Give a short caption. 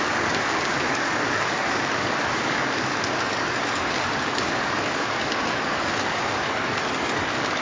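Heavy rain pouring steadily: a dense, even hiss of falling water with faint scattered drop ticks.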